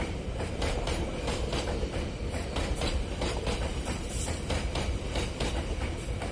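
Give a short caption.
Maharajas' Express passenger carriages rolling past at close range: a steady rumble of wheels on rail, with frequent irregular clacks as the wheels cross rail joints.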